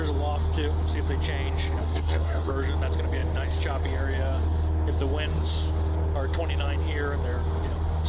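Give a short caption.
Cessna 172's piston engine and propeller droning steadily at climb power, heard inside the cockpit just after takeoff.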